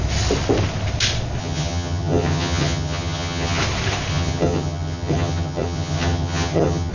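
Footsteps and irregular knocks on a hollow wooden stage floor as a person moves about behind a bar counter, over a steady low rumble. A brief high hiss about a second in.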